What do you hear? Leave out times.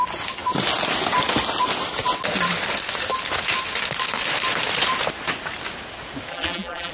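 Dry leaves, stalks and wooden poles rustling and crackling as they are handled, with scattered snaps and light knocks, in two longer spells of activity.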